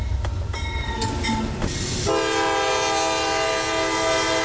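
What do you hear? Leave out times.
Diesel freight locomotive's air horn blowing over the low rumble of the train.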